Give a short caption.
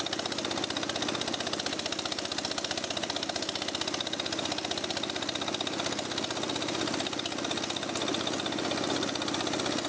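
Small single-cylinder diesel engine running steadily under load, driving a rice thresher as rice stalks are fed into the drum.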